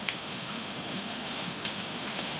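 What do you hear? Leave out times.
Insects in dry forest, a steady high-pitched chorus.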